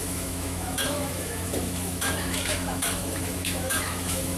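A metal ladle or spatula clanking and scraping against a wok as thick Hokkien mee noodles are stir-fried over a high gas flame, with frying sizzle. Several sharp clanks come at irregular intervals over a steady low hum.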